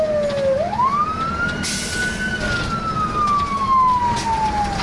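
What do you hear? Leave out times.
Fire engine siren heard from inside the cab, wailing in a repeating cycle: each cycle rises quickly.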